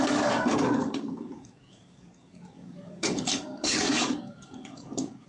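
Metal spatula scraping against a metal wok as cooked stir-fry is scooped out: one long scrape at the start, then two short scrapes around three and three and a half seconds in.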